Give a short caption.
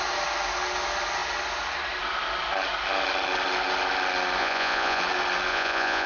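Small wood lathe spinning a wooden spindle while a turning chisel cuts it, a steady scraping hiss of wood being cut away.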